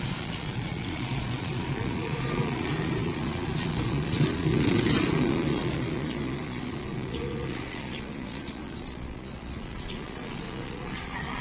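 Steady low hum of a running engine, swelling briefly about four and a half seconds in.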